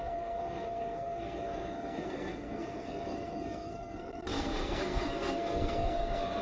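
Small electric motor and drivetrain of an RC4WD Trail Finder 1/10-scale crawler with a steady whine as it drives through shallow slushy water. About four and a half seconds in it turns louder, with crunching as its tyres dig through snow.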